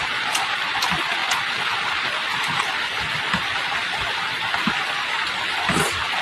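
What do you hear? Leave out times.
Close eating sounds of a man chewing grilled pork and rice by hand: scattered short, sharp mouth clicks and smacks over a steady hiss.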